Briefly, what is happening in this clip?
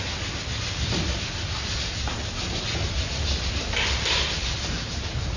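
Cello and trombone played with extended techniques: a steady, airy rubbing and scraping noise without clear pitched notes. It comes from a sheet rubbed against the trombone and from bow noise on the cello.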